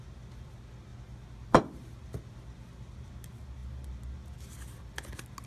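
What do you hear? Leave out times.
Seasoning shakers and glass containers handled on a table.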